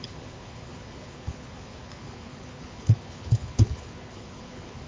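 Keystrokes on a computer keyboard: a faint click early, then a few quick, louder key clicks about three to four seconds in as a short name is typed.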